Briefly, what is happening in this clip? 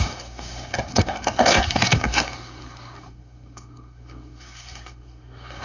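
Cardboard trading-card blaster box being handled and torn open.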